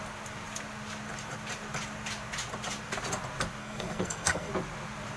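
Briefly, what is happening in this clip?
Light clicks and knocks of a hand handling a washing machine's replacement drain motor and hooking the drain-valve cable onto its pull arm, over a steady faint hum.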